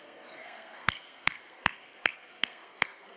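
Six sharp, evenly spaced taps, about two and a half a second, over a low murmur of room noise.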